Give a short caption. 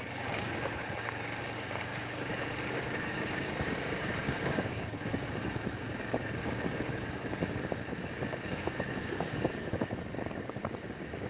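Motorcycle running on the move, a steady engine hum under rushing wind and road rumble on the microphone.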